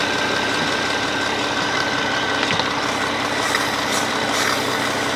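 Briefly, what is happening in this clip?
Car engine idling with the air intake removed, drawing air in through the open throttle body as water is misted into it. It sounds a little like it is misfiring, which the owner puts down to the air filter being off the throttle body.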